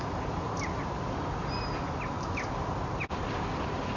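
Small birds calling faintly in the background: a handful of short, quick downward chirps and a couple of thin high whistles, over a steady outdoor hiss and low rumble. The sound cuts out for an instant a little past three seconds in.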